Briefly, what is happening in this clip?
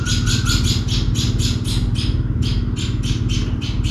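Small songbird chattering.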